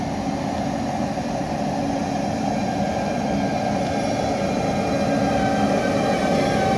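Double-deck electric regional train pulling in along the station platform, its running noise growing steadily louder as it approaches, with faint high tones over the rumble.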